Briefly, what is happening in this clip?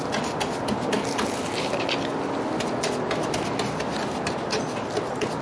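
Resin-loaded paintbrush dabbing and stippling wet resin into fiberglass cloth on a boat hull: a run of quick, irregular taps and clicks over a steady low hum.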